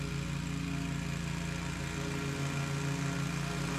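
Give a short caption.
Engine of a 32-inch Toro GrandStand HDM stand-on mower running steadily while mowing, growing louder as the mower comes closer.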